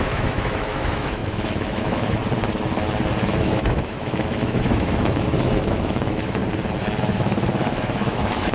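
Rescue helicopter hovering low overhead: steady rotor and engine noise with a faint high whine, mixed with strong wind buffeting the microphone.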